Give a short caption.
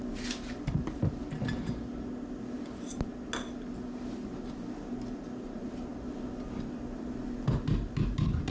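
Glass blender jar and its lid being handled and set onto the metal blender base on a countertop: scattered clinks and knocks.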